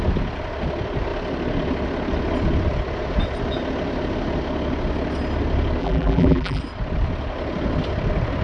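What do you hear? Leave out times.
A large engine idling steadily, with a constant hum, and wind rumbling on the microphone.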